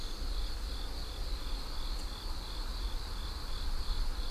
의암2터널 Uiham No.2 tunnel 150m
Daybreak visit to a decommissioned train tunnel outside Chuncheon...single track, 150 meter length section of tunnel, slight curve...fairly low resonance inside the tunnel, some interior sounds as well as sound entering from two ends...